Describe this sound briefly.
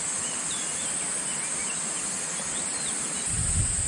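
Steady high-pitched drone of insects over rural outdoor ambience.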